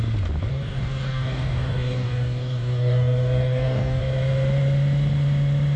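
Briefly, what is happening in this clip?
Suzuki GSX-S1000's inline-four engine running steadily under way.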